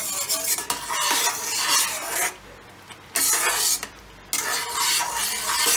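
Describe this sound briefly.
A flat metal spatula stirs and scrapes thick almond halwa, cooking in ghee, around a pan in repeated strokes.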